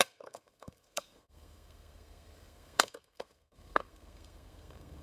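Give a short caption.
Wetterlings large hunting axe chopping and splitting knotty dead wood: a series of sharp, irregularly spaced strikes, some coming in quick clusters, with the wood cracking.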